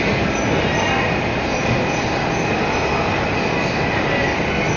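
Oil-press machinery running: a steady, loud mechanical din with a faint high squeal recurring about every two-thirds of a second.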